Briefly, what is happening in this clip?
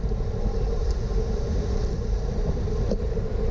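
Steady wind rush and road rumble on a GoPro mounted on a racing bicycle ridden at speed, with scattered short clicks.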